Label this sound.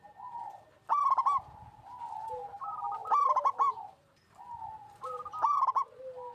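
zebra dove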